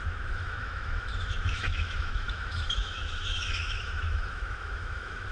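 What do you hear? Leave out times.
A go-kart running steadily with a low rumble underneath, heard from on board. Short tyre squeals come several times as it takes the corners of a smooth indoor track.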